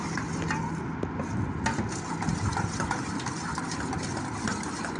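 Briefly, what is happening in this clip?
Metal spoon stirring a thin liquid marinade in a stainless steel bowl, clinking against the sides again and again.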